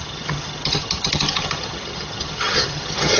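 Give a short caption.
Small metal clicks and rattles as the steel edge-guide bar of a cordless jigsaw is handled and slid through the slots of its metal base plate.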